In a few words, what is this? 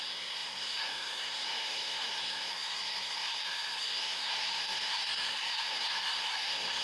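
snowmobile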